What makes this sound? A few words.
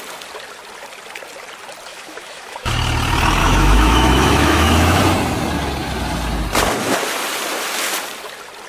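truck engine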